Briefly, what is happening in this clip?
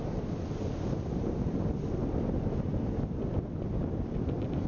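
Wind buffeting the microphone: a loud, rushing noise that swells and eases a little without letting up.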